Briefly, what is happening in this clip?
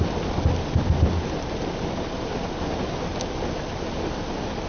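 Aerial fireworks shells bursting in low booms.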